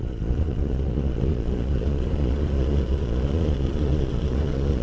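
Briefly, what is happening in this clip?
Open three-wheeled cyclecar driving along, heard from its cockpit: the engine runs steadily under way with a dense, low rush of wind and road noise over it.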